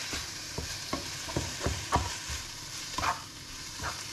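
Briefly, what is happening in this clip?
Chopped spinach sizzling in a frying pan as a spatula stirs it, with scattered knocks and scrapes of the spatula against the pan.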